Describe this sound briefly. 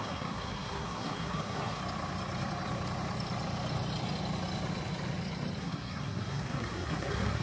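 Sonalika farm tractors' diesel engines running steadily as they pull tipping trolleys through sand.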